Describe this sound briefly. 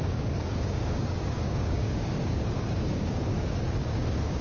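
Tupolev Tu-160 bomber in flight, heard from a camera outside on its tail: the steady, loud rush of its four Kuznetsov NK-32 jet engines and the airstream, heaviest in the bass.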